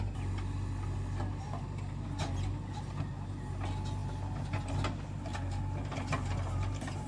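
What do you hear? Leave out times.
JCB 3DX backhoe loader's diesel engine running steadily under load while the backhoe digs.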